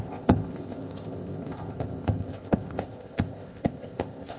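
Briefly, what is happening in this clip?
Hard shells of live horn snails clicking and clinking against each other and the plastic basin as they crawl and tumble, in scattered sharp clicks, some louder than others.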